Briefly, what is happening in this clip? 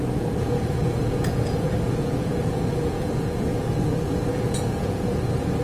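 Steady low machine hum with hiss, such as room ventilation or a fan.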